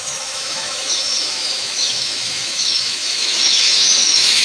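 Many small birds chirping together in a dense chorus, growing fuller in the second half.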